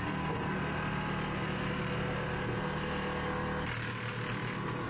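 Richpeace CNC template sewing machine stitching at high speed: a steady mechanical whir of motor and needle. The tone shifts once, about four seconds in.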